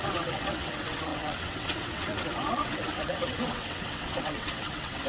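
A park fountain jet splashing into its pool, a steady rush of water, with people's voices chattering in the background.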